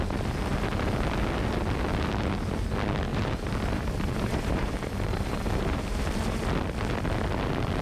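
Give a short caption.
3DR Solo quadcopter's electric motors and propellers, heard from the GoPro mounted on the drone.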